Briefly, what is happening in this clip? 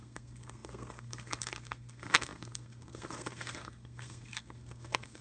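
Clear plastic packaging crinkling and crackling as it is handled and opened by hand.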